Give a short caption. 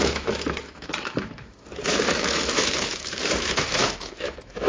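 Cardboard toy box being opened by hand: short scratches, clicks and tearing of the cardboard and its flaps, with plastic packaging crinkling.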